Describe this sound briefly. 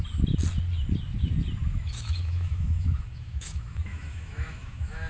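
Birds calling: a quick run of repeated high chirps.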